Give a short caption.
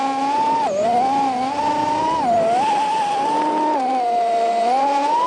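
Brushless motors and propellers of a Diatone GTR349 FPV quadcopter, heard from a camera strapped to its frame.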